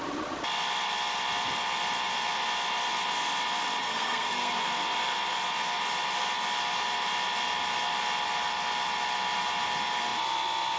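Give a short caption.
Compressed-air gravity-feed spray gun hissing steadily as it sprays finish onto the wood.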